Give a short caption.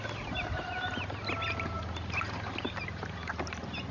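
Ducklings peeping as they swim and dabble in a steel bowl of water, with small splashes and short clicks scattered throughout and a few louder bursts.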